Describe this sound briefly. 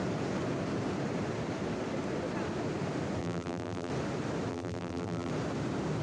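Ocean surf breaking and washing over a shallow beach.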